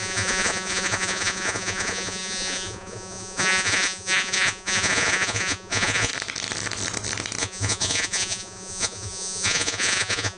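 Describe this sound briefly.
A long, drawn-out human fart that sputters on and on with brief breaks and louder surges.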